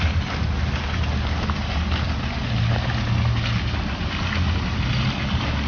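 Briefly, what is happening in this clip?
Wind buffeting the camera microphone as a shifting low rumble, over the steady splashing of a small pond fountain.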